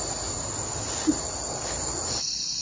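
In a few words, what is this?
insects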